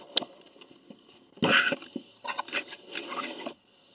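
Camcorder handling noise: hands gripping and moving the camera body, with a sharp click just after the start, a short rustling scrape near the middle and more scraping and rubbing in the second half.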